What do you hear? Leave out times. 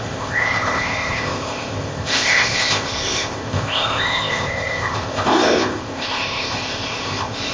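Prototype vending machine's robotic picking mechanism running through two retrieval cycles: motor whines that rise in pitch and hold steady while the mechanism travels, with a few sharp knocks as bottles are taken from the shelf, over a steady low machine hum.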